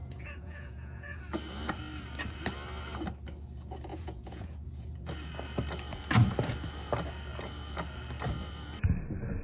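Small electric motor of a cat toy whirring and rattling as it moves its string wand. It runs briefly, pauses, then runs again for several seconds before cutting off suddenly, with clicks throughout and one sharp knock about six seconds in.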